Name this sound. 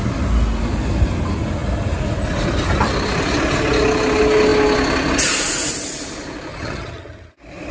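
siren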